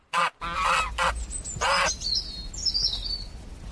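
Four short honking bird calls in the first two seconds, followed by a few faint, high chirps.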